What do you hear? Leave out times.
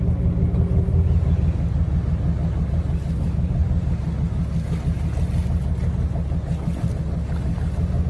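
Boat engine running steadily with a low, even drone while the boat moves slowly during the fishing.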